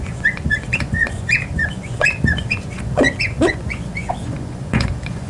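Marker writing on a glass lightboard: a string of short squeaks and scratchy strokes as a word is written, with a sharp click about four and a half seconds in.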